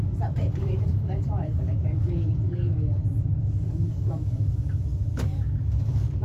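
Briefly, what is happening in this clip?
Steady low rumble of a diesel-hauled passenger train running at speed, heard from inside a coach, with indistinct passenger voices over it.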